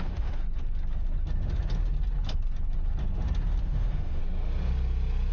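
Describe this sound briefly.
The Trabant 601's two-cylinder two-stroke engine running steadily under way, a loud, continuous low rumble.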